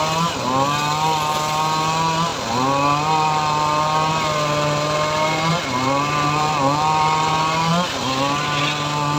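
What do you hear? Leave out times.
Homemade engine-driven circular sawmill ripping mahogany planks. The motor runs steadily.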